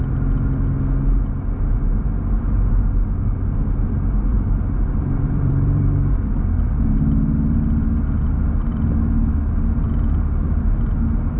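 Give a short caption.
BMW roadster driving along, its engine running steadily under a constant rush of wind and road noise.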